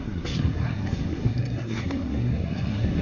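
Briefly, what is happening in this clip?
Flat steel spatula scraping and pushing moist roasted semolina around a steel kadhai, with irregular scrapes and light clicks of metal on metal over a steady low rumble.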